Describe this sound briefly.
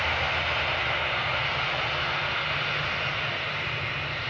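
Airbus A321-231's IAE V2500 turbofans whining at low thrust as the jet lines up on the runway.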